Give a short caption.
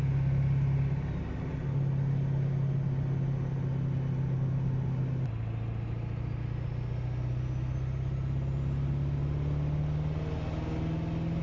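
Ford OBS pickup's engine droning steadily inside the cab while cruising on the highway.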